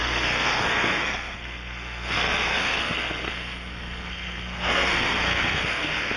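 Pressure air leak heard through an Ultraprobe ultrasonic leak detector: a rushing hiss with a crackle in it. It swells and fades, growing louder three times.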